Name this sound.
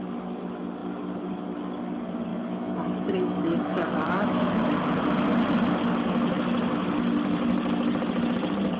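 sewing machine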